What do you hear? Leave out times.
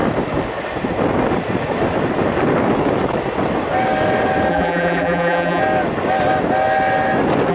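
Steam-hauled passenger train running, its wheels clattering over the rail joints.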